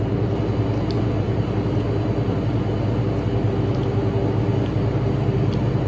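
Steady low mechanical hum with a few faint overtones, with a couple of faint light clicks.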